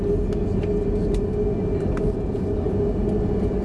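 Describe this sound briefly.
Steady cabin noise of a Boeing 737-500 rolling on the ground after landing, its CFM56 engines at low power: an even low rumble with a steady hum, and a few light clicks.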